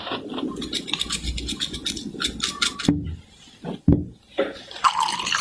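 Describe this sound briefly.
Close-miked kitchen food-prep sounds: utensils clicking, scraping and clinking, and liquid being poured.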